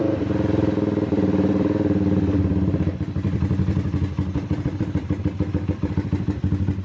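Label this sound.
motorcycle engine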